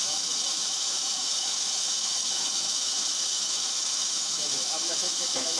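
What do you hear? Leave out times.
Incense-stick (agarbatti) making machine running with a steady high hiss, its level unchanging, while bamboo sticks are fed into the extruding head.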